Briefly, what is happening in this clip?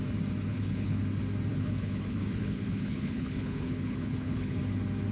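A John Deere combine harvester running steadily under load while harvesting rapeseed.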